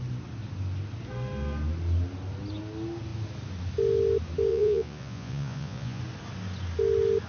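Telephone ringback tone: the called phone ringing, heard as two double rings about three seconds apart, each a pair of short, steady, low buzzing tones in the 'brr-brr' cadence used in Australia and Britain. The call is not yet answered.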